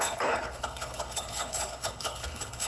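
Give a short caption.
Whisk beating mayonnaise and Italian dressing in a glass bowl: a fast, continuous run of light ticks as it strikes the glass.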